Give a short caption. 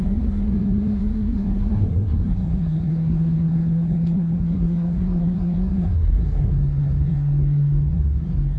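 2020 Subaru WRX's turbocharged 2.0-litre flat-four accelerating hard, heard from inside the cabin. The engine note climbs slowly.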